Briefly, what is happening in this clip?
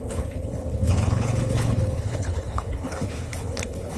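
Scattered small clicks and rustles as a baby monkey handles and bites at a bunch of bananas on gravel.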